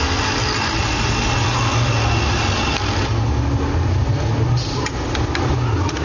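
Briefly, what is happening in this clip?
Metal lathe running, a steady low hum.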